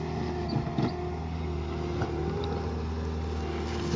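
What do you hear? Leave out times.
Bobcat compact track loader's diesel engine running steadily under work, with a high whine that wavers in pitch.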